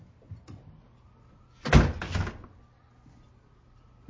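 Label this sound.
door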